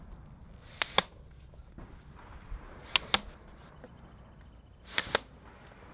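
A tripod being handled, its legs folded together and lifted: three pairs of sharp clicks, about two seconds apart.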